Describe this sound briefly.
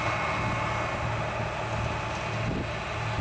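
Harvest machinery's diesel engine running steadily, a constant low drone with mechanical noise over it and no pauses.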